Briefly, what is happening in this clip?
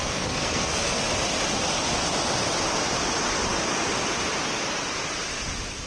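Surf on a sandy beach.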